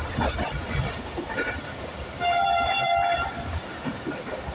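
Train horn sounding once for about a second, midway, over the running noise of a moving railway carriage with scattered wheel clicks.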